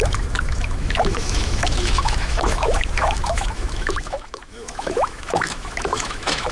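Small choppy waves lapping and splashing in irregular little slaps. Wind rumbles on the microphone until about halfway through, then drops away.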